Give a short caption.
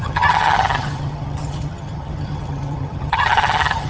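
Florida sandhill cranes calling.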